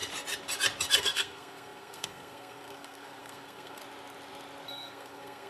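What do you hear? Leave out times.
Metal spatula scraping against a cast-iron skillet as arepas are lifted and turned.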